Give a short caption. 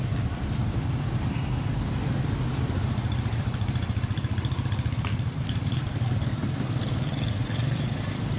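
An engine idling steadily with a fast, even low pulse, like a motorcycle or other small motor vehicle, with a few short sharp clicks.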